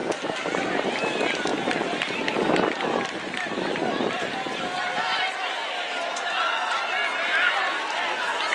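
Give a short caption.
Spectators along the track shouting and cheering on passing runners, many voices overlapping without clear words.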